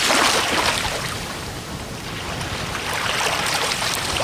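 Wind and choppy sea water washing around a sailboat's hull as a faint, steady rush, a little stronger about half a second in.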